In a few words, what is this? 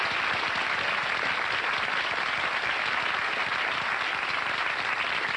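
audience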